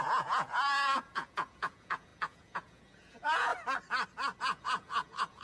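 A man laughing hard in a run of rapid, rhythmic 'ha' bursts, about four or five a second, pausing briefly and then breaking into a louder outburst about three seconds in.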